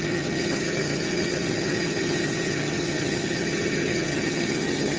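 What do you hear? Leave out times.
Two-stroke chainsaw idling steadily.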